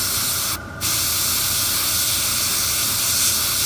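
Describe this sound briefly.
Airbrush spraying paint as a light mist, its air hiss cutting off and restarting many times in brief gaps between passes.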